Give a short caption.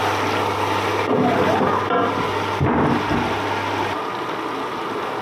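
Onion-tomato masala sizzling steadily in a large aluminium pot on a gas flame turned up to full, with a wooden spoon knocking against the pot several times as it is stirred.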